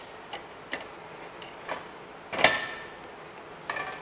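Scattered light clicks and clinks of medical instruments handled in a stainless steel tray, with one louder ringing metal clink about two and a half seconds in and a few more near the end.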